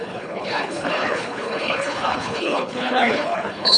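Many overlapping voices chattering in a gym hall, then a sharp, steady referee's whistle blast near the end, signalling the start of a wrestling bout.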